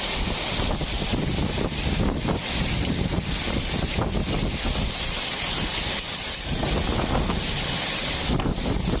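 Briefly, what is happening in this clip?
Heavy rain pouring steadily.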